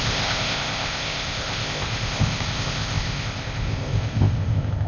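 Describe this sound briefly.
Firework fountains on a rotating sun wheel, brocade-to-titanium-silver transformation fountains, hissing steadily.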